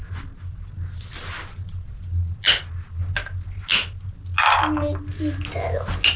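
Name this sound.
nut cracking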